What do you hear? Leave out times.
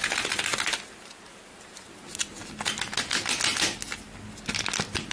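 Fingers handling a Kinder Joy plastic egg: sharp clicks and taps on the hard plastic shell, rapid runs of ticking, and several bursts of crinkling.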